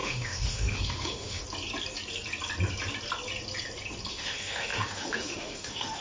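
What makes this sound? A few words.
simmering sauce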